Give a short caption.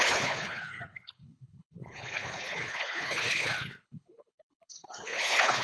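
Small sea waves washing up onto a sandy shore.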